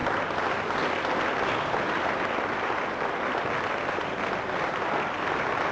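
Audience applauding steadily, dense clapping.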